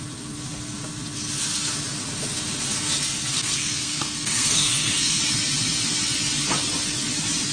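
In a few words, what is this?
frying pan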